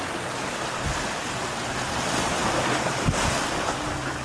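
Surf washing and breaking over jetty rocks, swelling somewhat about halfway through, with wind buffeting the microphone. A single short knock a little past three seconds in.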